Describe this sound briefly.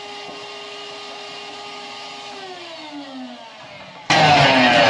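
Vacuum motor running steadily on a hose clamped to a clogged AC condensate drain line, sucking at the blockage.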